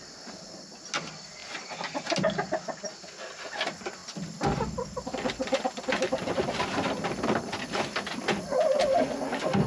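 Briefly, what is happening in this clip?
Chickens clucking in short calls, with scattered light knocks and scrapes of wood as a small wooden box is slid across the coop's wire floor.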